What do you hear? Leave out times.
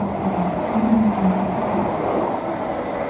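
Greater Anglia electric multiple unit passing through the station at speed without stopping.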